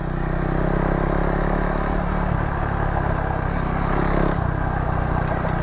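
Single-cylinder engine of a KTM Duke motorcycle running steadily while being ridden.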